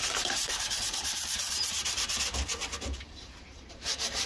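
Hand sanding of rust on a car's steel wheel arch, with quick back-and-forth scratchy strokes. The strokes stop about three seconds in, then a short second bout follows near the end.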